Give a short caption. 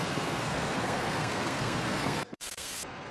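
Neer Garh waterfall cascading down a rock chute: a steady, loud rush of falling water.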